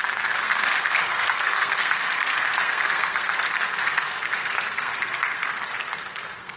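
Audience applauding, a steady patter of many hands clapping that dies away near the end.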